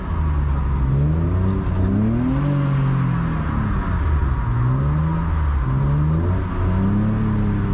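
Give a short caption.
BMW E36 drift car's engine being driven hard.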